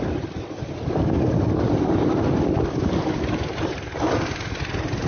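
Sled sliding down a snow slope: a rushing scrape over the snow with wind buffeting the microphone, rising sharply about half a second in.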